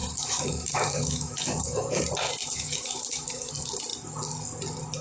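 Fish roe and liver frying in shallow oil in a steel pan: a dense sizzle with many small crackles and pops. The pops thin out and grow quieter toward the end.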